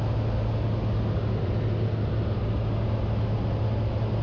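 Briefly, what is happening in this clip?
Propeller-driven jump plane's engine droning steadily, heard from inside the cabin as a low, even hum over rushing air.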